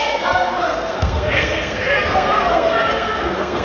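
Raised voices calling out in a large sports hall during a judo bout, with a single thump on the judo mat about a second in.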